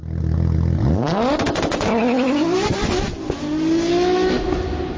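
Car engine idling, then revving hard and accelerating through the gears: the pitch sweeps steeply up, drops and climbs again a couple of times, and settles into a steady high note near the end. A quick cluster of sharp clicks comes during the first rev.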